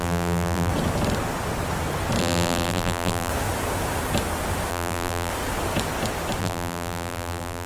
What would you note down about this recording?
recorder touching the trunk of a tree so the vibrations of the tree get picked up as well. the tree is pressing against another tree and you can hear the rubbing of branches and the patting of the trunk (roland r-07)